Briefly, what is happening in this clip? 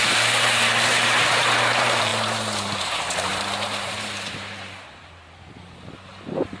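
A race car's engine pulling hard, its pitch stepping up and down through the gears.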